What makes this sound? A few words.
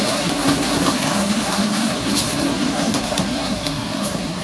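steam locomotive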